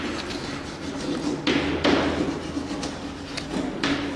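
Chalk writing on a chalkboard: scratchy strokes broken by a few sharp taps of the chalk against the board, the loudest two close together about two seconds in.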